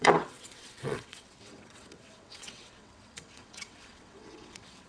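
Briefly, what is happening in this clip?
Short metallic clicks and scrapes of a wire retaining clip being pushed into its groove on a motorcycle fork leg with a screwdriver, locking the new oil seal in place.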